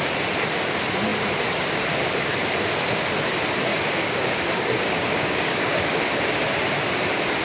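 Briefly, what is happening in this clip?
Shallow river rushing over rocks and small rapids, a steady even rush of water.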